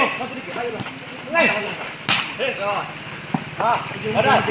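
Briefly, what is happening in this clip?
A volleyball being struck again and again in a rally.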